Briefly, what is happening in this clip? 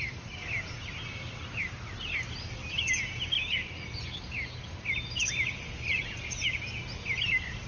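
Dense chorus of many small birds chirping and twittering in quick high notes, over a steady low rumble.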